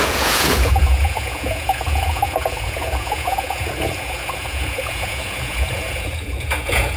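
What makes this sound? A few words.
water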